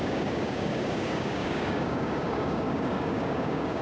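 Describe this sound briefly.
Steady cabin noise of a small aircraft in flight: engine and airflow make a constant rushing drone, with faint steady tones coming and going in it.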